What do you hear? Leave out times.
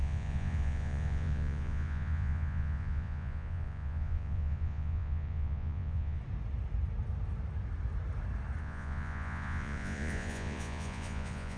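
Jet airliner's engines, a loud low rumble that slowly fades as the aircraft moves away.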